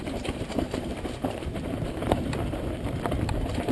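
Mountain bike rolling fast down rough, rocky dirt singletrack: a continuous rattle of tyres, frame and drivetrain over the ground, broken by frequent sharp clicks and knocks as the bike hits rocks and brush.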